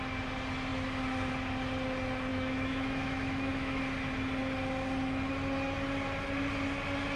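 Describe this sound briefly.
John Deere 8600i self-propelled forage harvester chopping grass, with the tractor and silage trailer running alongside. Steady engine drone with a high hum held on one pitch.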